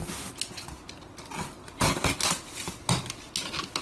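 A blade cutting through packing tape on a cardboard box: a few short scrapes and clicks, the longest about two seconds in, then several quick ones near the end.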